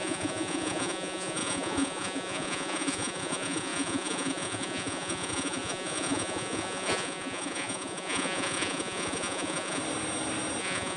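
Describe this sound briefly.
Bagless canister vacuum cleaner running steadily with a constant high whine over its airflow noise, its floor brush pushed over a tiled floor.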